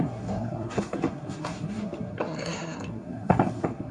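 Kitchen handling noises: a plastic tofu tray being handled and set down on the counter, with light clicks and rustles and one sharper knock about three and a half seconds in.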